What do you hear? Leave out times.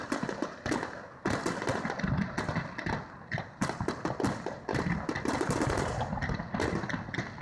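Fireworks display: many aerial shells bursting in quick succession.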